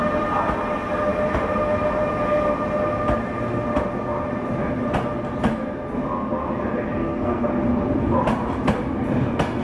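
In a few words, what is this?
passenger train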